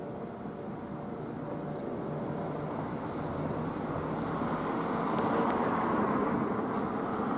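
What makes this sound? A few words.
fire engine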